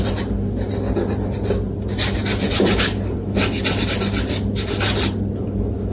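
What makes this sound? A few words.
sandpaper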